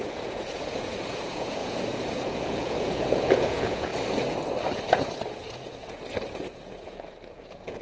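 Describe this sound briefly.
Mitsubishi Pinin crossing a shallow rocky creek and driving over river stones: water splashing and rushing around the tyres.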